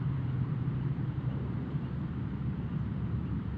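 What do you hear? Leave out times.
A steady low rumble with a deep hum under an even noisy hiss.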